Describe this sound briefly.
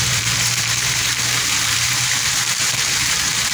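Pomfret fish sizzling as it grills, a steady hiss with fine crackles, its sweet-soy glaze starting to char dark. A low steady hum runs underneath.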